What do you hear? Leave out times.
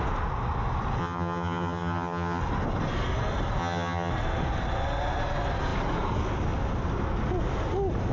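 Steady wind rush and road noise on the microphone while riding a Talaria Sting R electric dirt bike, with no breaks or sudden events.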